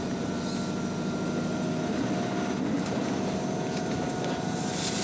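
Diesel railcar running along the line, heard from inside the carriage: a steady engine and running hum, with a louder rumble about two and a half seconds in.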